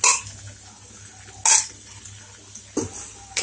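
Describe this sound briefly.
Steel spoon clinking against a steel bowl.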